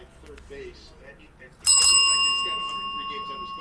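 A small bell struck once, about two seconds in, with a sudden clear, high ring that fades slowly over the next two seconds. It is the breaker's celebration signal for a big hit.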